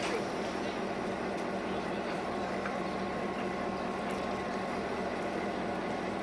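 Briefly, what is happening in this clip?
Diesel locomotive engine idling steadily.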